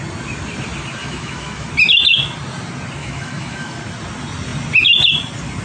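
Sooty-headed bulbul (kutilang) calling: two short, loud, quickly rising phrases about three seconds apart, with faint softer chirps before the first.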